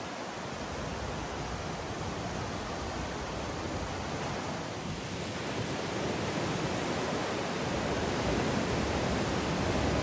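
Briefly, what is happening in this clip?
Steady rushing roar of a swollen, flooded river.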